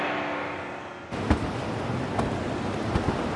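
A low steady hum inside a car. About a second in, it cuts abruptly to louder outdoor traffic noise, with a sharp click and a few fainter clicks after it.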